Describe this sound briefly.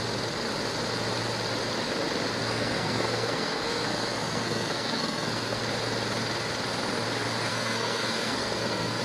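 Helicopters running on an airfield apron: a steady turbine and rotor noise with a low pulsing beat.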